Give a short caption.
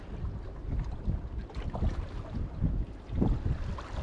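Gusty wind buffeting a head-mounted action camera's microphone, a rumbling roar that rises and falls in gusts, with water lapping against shoreline rocks beneath it.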